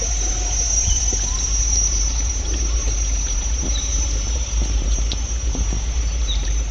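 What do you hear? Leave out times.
Insects trilling in one steady, unbroken high drone, with a few short higher chirps scattered over it and a low rumble underneath.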